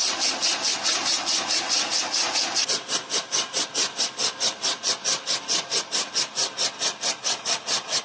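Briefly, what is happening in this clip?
Electric chaff cutter running and chopping green fodder.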